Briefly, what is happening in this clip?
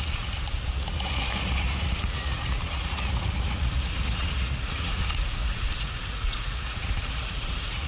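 Wind buffeting the camera microphone, a steady low rumble, with a few light clicks scattered through it.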